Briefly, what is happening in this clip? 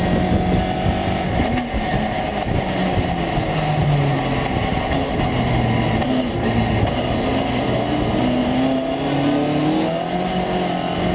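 Racing pickup truck's engine heard loud from inside the cab, working hard at racing speed. Its pitch climbs through the revs and drops suddenly at each gear change, over a steady rush of road and wind noise.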